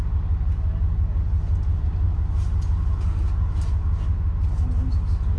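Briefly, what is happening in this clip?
Steady low rumble of a city bus in motion, heard from inside the passenger cabin: engine and road noise, with a few faint clicks.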